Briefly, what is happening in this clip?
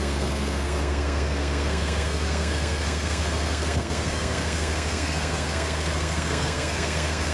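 Large log band saw running with a steady low hum and an even whirring noise as its blade rips a big log into slabs.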